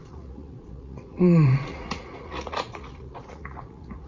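A short hummed 'mm' falling in pitch about one and a half seconds in, a tasting reaction, amid faint small clicks and crunches of eating.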